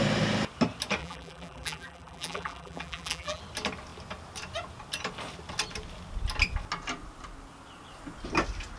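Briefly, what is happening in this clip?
Holden VE Commodore's exhaust as the car pulls in and runs.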